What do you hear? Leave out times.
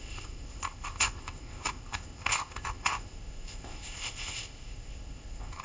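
Small screwdriver turning the tiny throttle-plate screws into the throttle shaft of a Farmall M carburetor throttle body.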